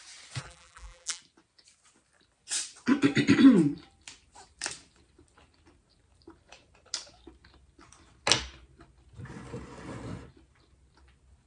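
A person eating up close: chewing and mouth sounds with scattered small clicks, and a short throat sound about two and a half seconds in.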